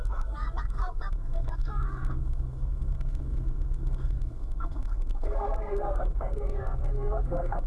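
Steady low rumble of a car's engine and tyres heard from inside the cabin while driving at road speed, with a steady engine hum.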